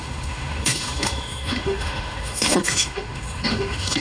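Metal cooking utensils clinking against a pot, with two sharp strikes about a second in and near three seconds in and a few lighter clinks between.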